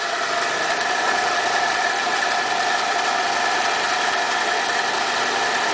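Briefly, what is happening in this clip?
Inland DFS-100 ReefKeeper coral frag band saw running with a steady whine as its blade cuts through coral rock.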